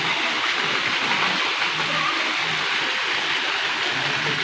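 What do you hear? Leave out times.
Small waterfall pouring down a rock face into a pool, a steady rush of falling water.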